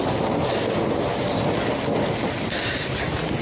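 Irregular low rumbling and rustling on a phone microphone: handling noise and wind buffeting as the handheld phone is swung about.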